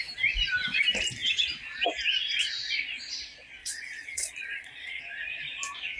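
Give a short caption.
Many birds chirping and singing together in woodland, with sharp crackling snaps scattered over it as stiff dried salt cod is torn into flakes by hand.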